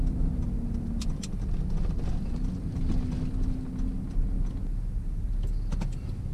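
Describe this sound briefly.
Pickup truck engine and road noise heard inside the cab while driving.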